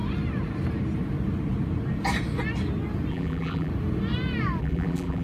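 Steady low rumble inside the cabin of an Airbus A320 moving slowly on the ground, with passengers' voices heard faintly over it now and then.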